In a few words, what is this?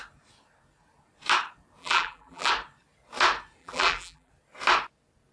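knife chopping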